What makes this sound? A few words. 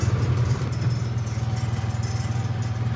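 utility vehicle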